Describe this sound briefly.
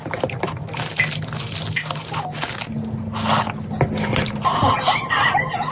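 A person eating close to the microphone.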